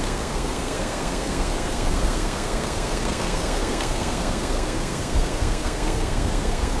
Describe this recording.
lakewise, lakeside, lake sound - a few days in complete silence walking around. The track takes 7 minutes and takes you from watersounds to the silence of the forests. (Recorded with Zoom4HN).